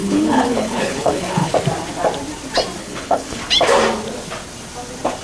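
Indistinct voices in the background with scattered clicks and knocks of a clattering kind, the loudest about four seconds in.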